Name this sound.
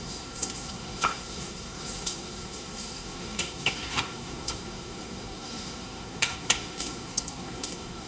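kitchen utensils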